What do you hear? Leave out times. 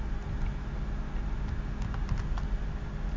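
Computer keyboard typing: scattered single keystrokes, a few at a time, over a steady low hum.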